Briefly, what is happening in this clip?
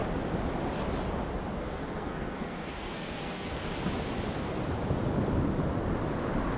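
Black Sea waves washing against the shore and pier, with cold wind rumbling on the microphone. The noise swells and eases slowly.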